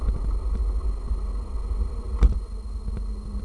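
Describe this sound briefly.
Motorcycle engine and wind buffeting the microphone while riding.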